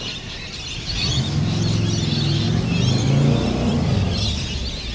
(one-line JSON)
{"title": "Brunswick Heads, NSW, Australia. Rainbow Lorikeets in a local park.", "date": "2010-02-12 17:30:00", "description": "A deafening flock of Rainbow Lorikeets drink nectar from flowering eucalyptus trees in a local park by the beach. Sounds of children and traffic can be heard, showing how human activity and wildlife exist side-by-side.", "latitude": "-28.54", "longitude": "153.55", "altitude": "6", "timezone": "Australia/NSW"}